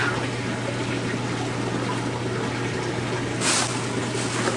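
Steady rush of water with a low pump hum from a saltwater aquarium's circulation system. About two-thirds through, a brief crackle of a plastic fish bag being handled.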